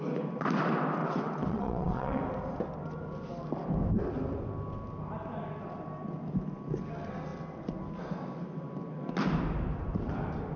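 Hard cricket-ball impacts in an indoor net hall: a sharp crack about half a second in and another near the end, each ringing on in the hall, with a duller low thud midway.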